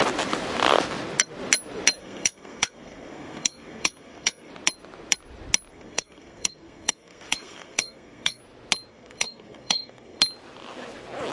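A hammer driving a steel tent stake: about twenty sharp, ringing metal blows, a little over two a second, with a short pause after the first five. There is some rustling before the first blow.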